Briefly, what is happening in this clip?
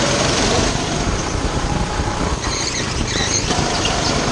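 Go-kart engine heard from on board.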